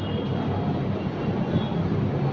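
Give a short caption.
Steady low background rumble, with a few faint short squeaks and ticks of a marker pen writing on a whiteboard.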